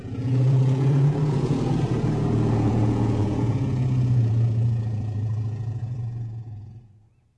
Sound effects > Animals
Cave Monster Deep Growl
Processed growls were made from an elephant growl.
Creature, Snarl, Fantasy, Monster, Animal, Cave, Scary, Deep, Roar, Growl